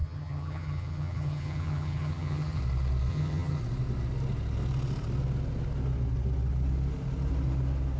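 A T-54/55 tank's V12 diesel engine running steadily as the tank drives, a deep, loud, even engine note that fades in over the first couple of seconds.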